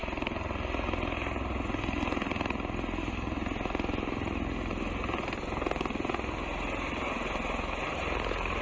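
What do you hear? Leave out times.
Two Bell Boeing MV-22B Osprey tiltrotors flying low past with their nacelles tilted up: a loud, steady beat of the big proprotors over the drone of their turboshaft engines.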